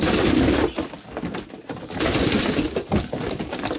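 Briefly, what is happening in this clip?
Domestic pigeons cooing over and over in low voices, with wings flapping now and then and beaks pecking at corn kernels.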